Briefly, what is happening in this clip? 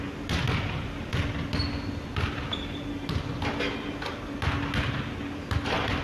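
Basketballs bouncing on a hardwood gym floor: several players dribbling and shooting at once, so the bounces come in an uneven, overlapping rhythm of sharp thuds.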